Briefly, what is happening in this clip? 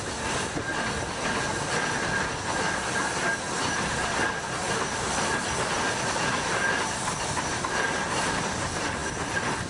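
Ruston steam excavator working: its steam engine and gearing running with a continuous rapid mechanical clatter and steam hissing.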